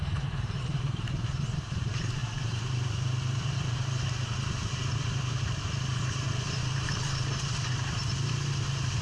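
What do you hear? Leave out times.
ATV engine running steadily under way, with a few sharp knocks and rattles from the ride over the trail.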